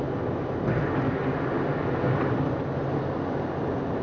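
Steady road and engine noise inside a car cruising at highway speed: an even hiss over a low hum.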